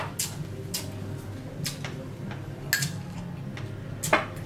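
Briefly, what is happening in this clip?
Chopsticks tapping and scraping against a metal tray of salad, with chewing: scattered sharp clicks.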